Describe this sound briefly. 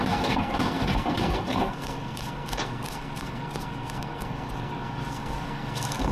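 Bagel dough being handled and pressed by gloved hands on a stainless steel worktable: scattered knocks and taps against the steel.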